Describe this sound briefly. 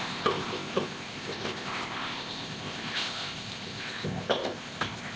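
Wooden spatula stirring chicken and alugbati (Malabar spinach) in a stainless steel pot over steady sizzling, with frequent short scrapes and knocks of the spatula against the pot.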